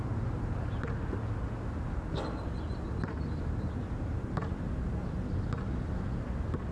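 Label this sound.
basketball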